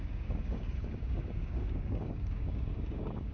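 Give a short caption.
Road rumble and wind buffeting the microphone from a moving vehicle, broken by high-pitched vehicle horn blasts.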